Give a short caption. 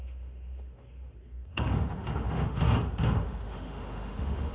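Large sliding barn door being rolled open by hand.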